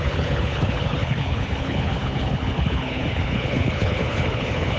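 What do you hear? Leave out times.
Modenas Dominar 400's single-cylinder engine running at highway speed under heavy wind rush, its note slowly climbing as the bike speeds up.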